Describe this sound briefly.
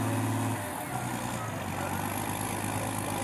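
Pulling tractor's diesel engine held at steady high revs.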